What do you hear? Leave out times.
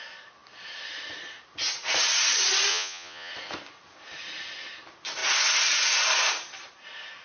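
A large vinyl beach ball being blown up by mouth.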